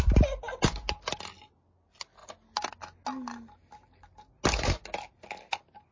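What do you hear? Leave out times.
Hammer blows on a plastic Peppa Pig toy telephone, breaking it apart: a series of sharp, irregularly spaced strikes, some single and some in quick clusters.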